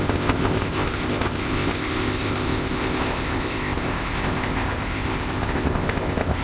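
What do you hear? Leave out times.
Kawasaki KLR 650 single-cylinder engine running steadily as the motorcycle is ridden, with wind rushing over the helmet- or bike-mounted action-camera microphone.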